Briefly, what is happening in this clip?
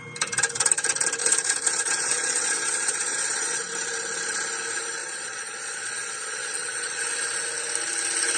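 Wood lathe spinning an ash bowl blank at about 545 rpm while a 5/8-inch bowl gouge rough-turns it round: a steady motor tone under the hissing scrape of the cut.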